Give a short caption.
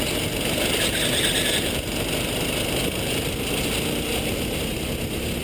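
Racing kart's engine running hard through a lap, heard from on board the kart, its pitch wavering up and down with the throttle through the corners.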